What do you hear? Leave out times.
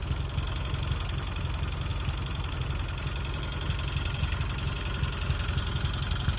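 Yamaha XS650 air-cooled parallel-twin engine idling through its stock megaphone mufflers.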